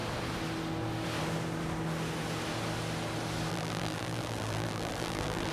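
Outboard motor of a 17-foot open boat running at a steady cruising speed, a steady low hum, with water rushing and splashing against the hull in a choppy sea.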